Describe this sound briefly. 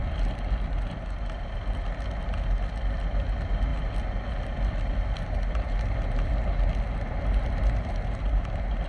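Motorcycle ride sound: wind rushing over the microphone with the KTM 390 Adventure's single-cylinder engine running steadily at speed.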